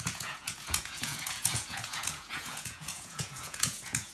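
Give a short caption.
A pug and a small white long-haired dog play-fighting: short low growls and grunts with panting, over a steady scuffle of paws and bodies.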